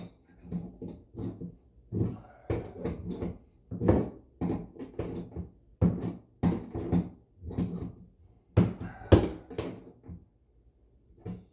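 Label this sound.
hose fitting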